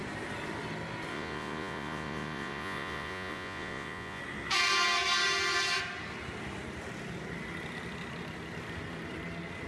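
Steady engine and street-traffic noise beside a railway track as a rail track machine runs off along it; about four seconds in, a loud horn sounds once for about a second and a half.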